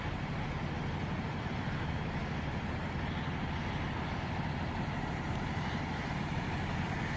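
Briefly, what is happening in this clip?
Fire engine's diesel engine running steady and loud while pumping to hose lines.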